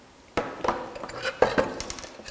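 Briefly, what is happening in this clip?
Cordless electric screwdriver backing screws out of an aluminium strobe power-supply housing.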